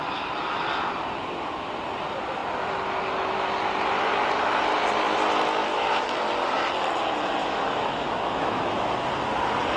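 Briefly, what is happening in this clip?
A field of Hoosier Stock dirt-track stock cars racing under green, their engines running together in a continuous drone.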